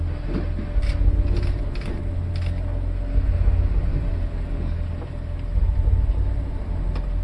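Ship fittings creaking and knocking as the vessel rolls in heavy seas, over a steady low rumble and hum.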